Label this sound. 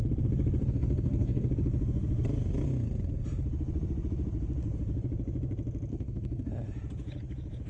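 ATV engine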